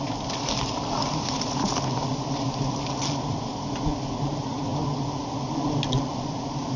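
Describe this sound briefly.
Swarm of giant honeybees (sialang bees) buzzing in a steady drone around their open wild comb as it is harvested, with a few light knocks and scrapes from the plastic bucket and branches.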